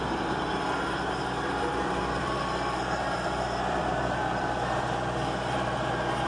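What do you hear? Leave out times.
A vehicle driving across a farm field, heard from inside the cab: a steady engine drone with the rattle of the body over the ground.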